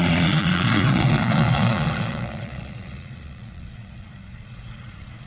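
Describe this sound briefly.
North American XP-82 Twin Mustang's two V-12 piston engines at takeoff power.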